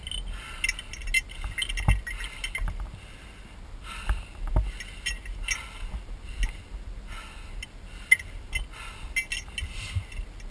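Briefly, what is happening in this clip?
Climber moving over granite: hands and shoes scraping and knocking on the rock, and gear clinking now and then, over a low wind rumble on the microphone.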